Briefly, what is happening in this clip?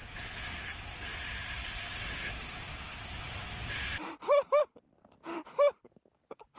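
Snowboard riding through snow.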